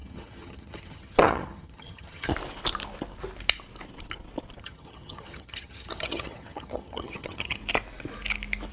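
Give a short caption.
Close-miked sounds of beef bone marrow being eaten: irregular wet chewing and biting, with a few louder clicks and smacks scattered through.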